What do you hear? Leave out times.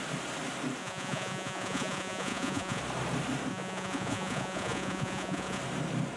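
Motorboat under way at speed: wind buffeting the microphone and the wake rushing and churning behind the stern, with the boat's engine running underneath.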